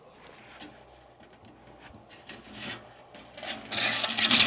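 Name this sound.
bathtub scraping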